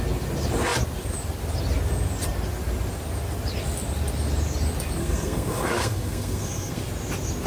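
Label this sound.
background noise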